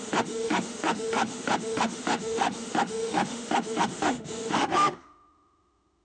Sound effects > Objects / House appliances
canon pixma print regular
Recording of a Canon Pixma TS3720 all-in-one printer. To get this recording, the microphones were placed inside the edge of the printer. Then we set the printer off. Do not attempt this yourself without an expert assisting you, as I had a printers expert with me when setting this up.
work, ASMR, nostalgia